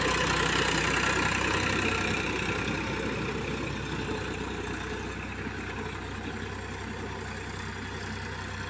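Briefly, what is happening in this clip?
Powertrac 439 Plus tractor's three-cylinder diesel engine running steadily under load as it drives a rotavator through the soil.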